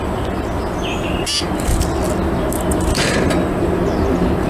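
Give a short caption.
Zebra finch calls: a few short, harsh calls.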